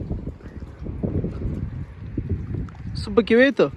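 Gusty low rumble of wind buffeting the microphone for about three seconds, then a brief spoken phrase near the end.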